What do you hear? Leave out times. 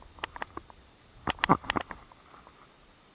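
Dry fallen leaves crackling and rustling.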